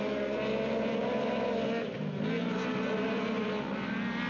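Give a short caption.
A pack of side-by-side UTV race cars running on a dirt short course, several engines overlapping and revving up and down through the corners.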